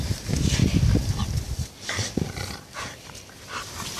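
A Labrador–American Bulldog cross panting as she plays with a ball, louder in the first two seconds and fading out near the end.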